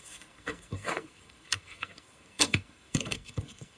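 Scattered small clicks and rattles of plastic parts and wires being handled as a switch and its wiring are pulled by hand out of an opened plastic power strip housing. A sharper knock comes about two and a half seconds in, followed by a quick cluster of clicks.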